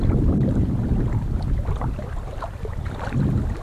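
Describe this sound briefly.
Wind buffeting the microphone: a loud, uneven low rumble that surges and eases, with scattered small clicks of water lapping through it.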